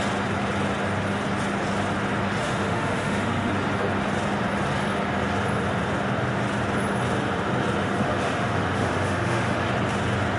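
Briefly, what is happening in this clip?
Steady din of diesel buses idling and moving through a covered bus interchange, over a constant low hum.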